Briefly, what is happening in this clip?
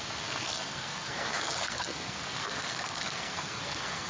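Steady rushing of a mountain creek flowing over rocks.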